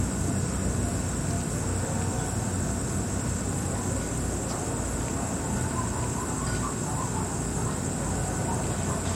Soundscapes > Urban
250818 2933 PH Distant thunder in the evening
Distant thunder in the evening. I recorded this file at about 10:00PM, from the terrace of a house located at Santa Monica Heights, which is a costal residential area near Calapan city (oriental Mindoro, Philippines). One can hear the evening atmosphere of this place : insects, distant noises like traffic hum, voices, people singing (probably in a party or with karaoke), people walking in the street or eating dinner at home, dogs barking, and above all, some far thunder rolls, announcing a thunderstorm coming later in the night. Recorded in August 2025 with an Olympus LS-P4 and a Rode Stereo videomic X (SVMX). Fade in/out applied in Audacity.
insects, ambience, evening, thunderstorm, thunder, traffic, voices, atmosphere, rolling, thunder-roll, singing, barking, suburban, field-recording, soundscape, deep, Calapan-city, crickets, people, Philippines, distant, dogs